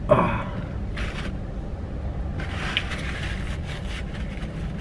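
A short voiced mouth sound falling in pitch about a quarter second in, then soft scraping and paper rustling with a sharp crinkle about three seconds in and faint clicks, from a person picking food out of braces with a floss pick and handling a paper wrapper.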